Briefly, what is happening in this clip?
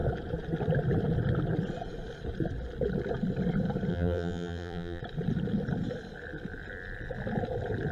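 Muffled underwater noise through a diving camera's housing.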